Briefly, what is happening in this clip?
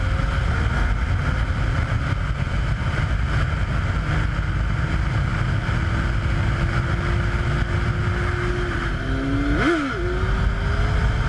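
Honda CBR929RR Fireblade inline-four engine pulling hard, its revs climbing slowly under load.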